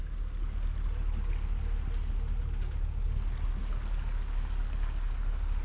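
Pickup truck engine rumbling steadily while the truck creeps forward at walking pace, with road and air noise on the microphone.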